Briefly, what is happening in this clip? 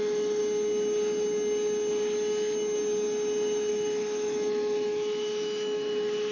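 Milwaukee M18 cordless wet/dry vacuum running at full speed with a steady, loud, high-pitched motor whine while its nozzle sucks up metal shavings.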